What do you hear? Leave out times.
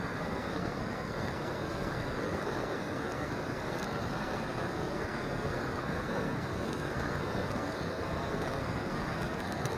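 Steady rush of air over the onboard camera's microphone on a radio-controlled flying wing in flight, even and unbroken, with no clear motor tone standing out.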